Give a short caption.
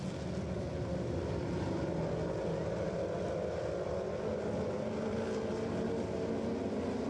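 A pack of Chevette stock cars running together around a dirt oval, several small engines overlapping in a loud, steady mix.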